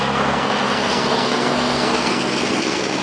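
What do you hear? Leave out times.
Road traffic passing on a highway, vehicle engines running with tyre noise.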